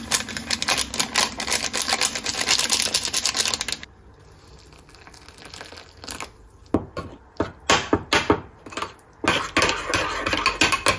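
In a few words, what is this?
plastic packet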